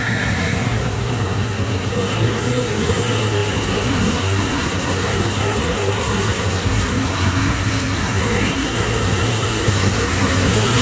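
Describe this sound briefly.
Several motorcycles ridden slowly in a line through tight turns, their engines running at low revs, with the pitch rising and falling as the riders work the throttle.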